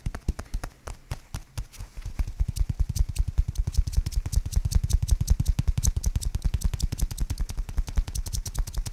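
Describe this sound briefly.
Hands tapping and patting rhythmically on a patient's bare neck and back during manual soft-tissue work.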